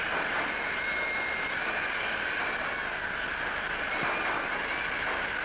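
A train running at speed: steady rattling wheel-and-carriage noise, with thin high squeals coming and going.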